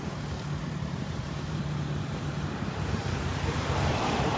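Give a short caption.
A van's engine runs close by as a steady low hum.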